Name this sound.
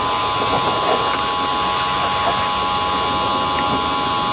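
pressure washer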